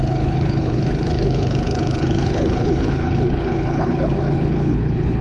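Small gasoline engine of a go-kart running steadily at even speed, heard close up from the driver's seat.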